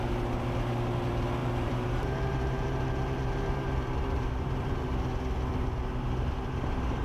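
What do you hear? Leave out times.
Snowmobile engine running steadily while riding, a continuous loud drone heard from on board, its pitch shifting slightly a few times as the throttle changes.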